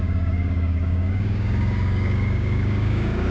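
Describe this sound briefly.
ATV engine running steadily at low trail speed.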